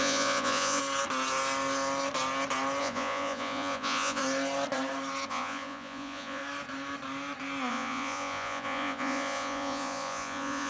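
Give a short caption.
Ford Barra straight-six in a Falcon ute doing a burnout. The engine is held at high revs with its pitch sagging and climbing back a few times, over the steady screech of the spinning rear tyres.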